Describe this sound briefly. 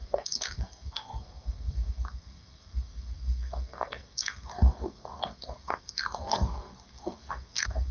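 Close-miked chewing of a soft cream-filled donut: wet, sticky mouth clicks and smacks in two bouts, with a quieter stretch in between while she drinks from a glass of milk.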